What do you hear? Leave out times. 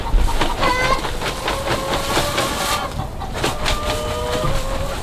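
Hens clucking and calling over and over, some calls drawn out, with rustling and knocks as a plastic bin of dry pine needles is tipped out onto the ground.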